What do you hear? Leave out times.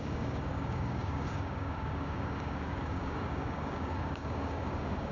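Steady rumble with a faint steady hum, as a helmet-taped camera picks it up while riding a trail.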